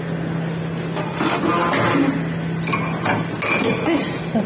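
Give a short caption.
Station fare gate being passed through.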